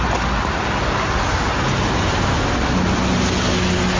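Steady road-traffic noise, with a low, steady engine hum coming in about halfway through.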